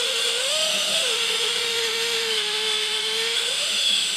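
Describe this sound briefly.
FPV freestyle quadcopter's motors and propellers whining, the pitch rising and falling constantly with the throttle.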